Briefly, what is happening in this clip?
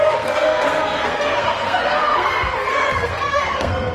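Basketball dribbled and bouncing on a hardwood gym floor during play, with players and spectators shouting and calling out continuously, echoing in a large hall.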